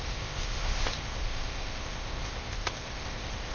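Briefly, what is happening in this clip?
Steady rain falling, heard from an old field recording played back off a vinyl LP, with a few sharp ticks scattered through it.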